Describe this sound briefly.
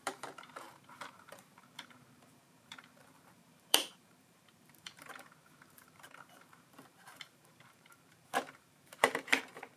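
Scattered handling clicks and knocks.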